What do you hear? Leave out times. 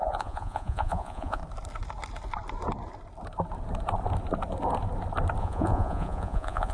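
Muffled, uneven rushing and gurgling of seawater moving around a submerged camera.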